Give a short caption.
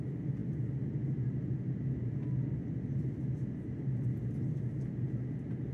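Steady cabin drone inside an Airbus A330-900neo airliner descending toward landing: engine and airflow noise heard as a low hum over a broad rumble, with a faint steady high whine.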